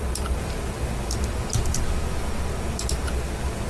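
A handful of separate, sharp clicks from a computer mouse as spreadsheet cells are selected and copied, over a faint steady low hum.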